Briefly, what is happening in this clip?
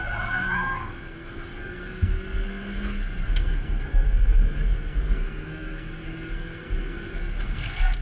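Car engine revving up and falling back in the cabin as the car is driven hard through tight turns, with the tyres squealing in the corners.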